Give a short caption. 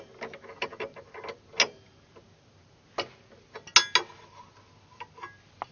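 Wrench working a nut on a control arm or tie rod end: irregular sharp metallic clicks and clinks, some in quick pairs.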